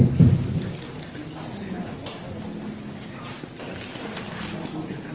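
Courtroom hubbub of low voices and small clicks and shuffles, with a loud deep double thump just under half a second in.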